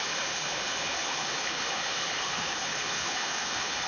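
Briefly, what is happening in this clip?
Standing steam locomotive hissing steam loudly and steadily.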